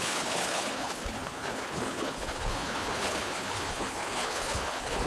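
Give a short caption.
Choppy sea waves washing, with wind on the microphone.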